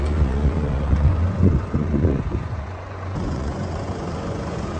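An off-road SUV's engine runs close by as it drives through the sand, a low hum with louder surges of throttle about two seconds in. The sound then changes abruptly to a quieter, steadier engine hum, with the vehicle further off.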